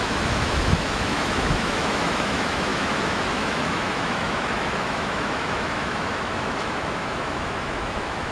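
Wind rushing through the trees: a steady, even hiss that swells slightly and eases off.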